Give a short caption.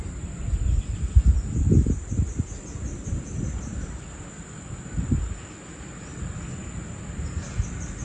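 Evening insect chorus.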